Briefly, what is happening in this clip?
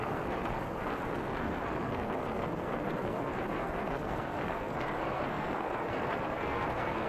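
Steady, loud rush of wind buffeting the microphone while riding a motorcycle along a highway, with road and vehicle noise underneath.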